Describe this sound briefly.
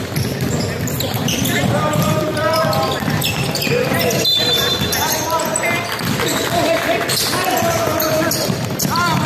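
Basketball being dribbled and bouncing on a hardwood gym floor during play, with players' voices calling out in an echoing sports hall.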